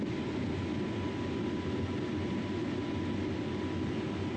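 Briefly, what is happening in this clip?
Claas Lexion 750 Terra-Trac combine harvesting corn, heard from inside its cab: a steady, dense machine din with a thin steady whine.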